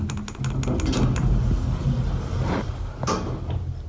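2004 Otis elevator car starting a trip upward: a thump, then a quick run of clicks from the mechanism over the first second and a half, then a steady low hum as the car rides up, with a couple of single clicks.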